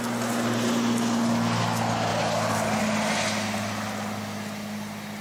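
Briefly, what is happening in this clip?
A motor vehicle driving past.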